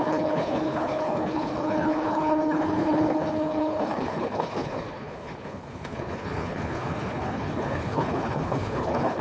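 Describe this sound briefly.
Electric multiple-unit passenger train running at speed, its wheels clattering over the rail joints. A train horn sounds two long blasts at a steady pitch.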